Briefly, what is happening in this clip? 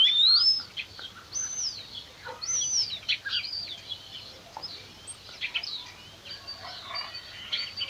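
Small birds chirping and calling.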